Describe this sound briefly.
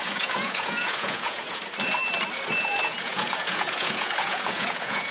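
An animal-drawn hay cart on wooden spoked wheels rolling past on asphalt: a steady clatter of hooves and wheels under the chatter of a roadside crowd, with short high beeps now and then.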